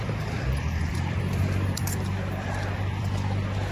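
Steady low rumble of motor-vehicle traffic, with a single sharp click about two seconds in.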